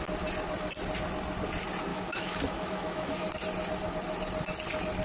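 A white spoon stirring chopped raw mango in oily spice masala in a glass bowl: soft squishing, with a few scattered light clicks as the spoon knocks the glass.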